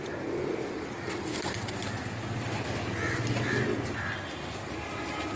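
Domestic pigeons cooing: a low, continuous cooing throughout, with a few faint higher calls in the middle.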